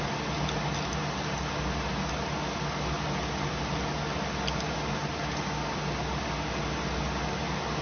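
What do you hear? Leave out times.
Steady mechanical hum with an even rushing noise, as of a running fan, with a few faint light clicks now and then.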